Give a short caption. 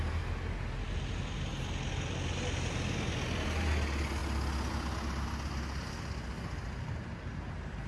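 Road traffic at a city junction: a motor vehicle passes close.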